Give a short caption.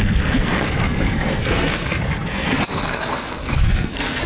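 Ocean water sloshing and splashing against a surfboard as it is paddled through choppy swell, over a low rumble of wind on the microphone.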